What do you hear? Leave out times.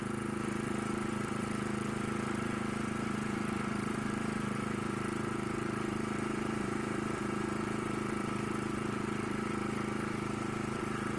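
Murray riding lawn tractor's engine and mower running steadily while bagging leaves.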